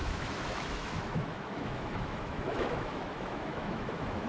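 Fast river rapids rushing and churning past a canoe, with wind rumbling on the microphone. One brief louder surge of water comes a little under three seconds in.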